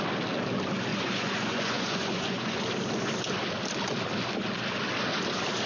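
Sea water washing against a moving wooden boat, with a steady low hum under it. A few short wooden knocks and creaks come in the middle as a man climbs down into a small rowing boat tied alongside.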